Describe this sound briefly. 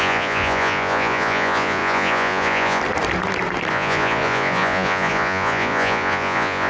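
Audience applauding steadily, many hands clapping at once, with a voice or two calling out briefly.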